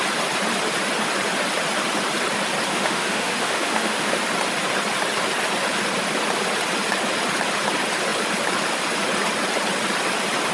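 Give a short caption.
Steady rush of a small waterfall cascading over rocks into a stream.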